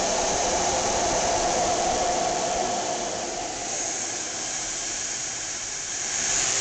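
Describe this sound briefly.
Jet engines of an F/A-18 Hornet and rushing air, heard from inside the cockpit in flight: a steady roar with a high whine.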